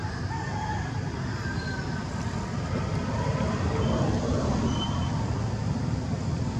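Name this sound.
traffic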